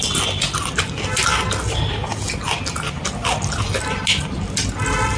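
Close-up eating sounds: crunchy bites into a raw onion slice and chewing a mouthful of rice, with many short crisp clicks and crunches.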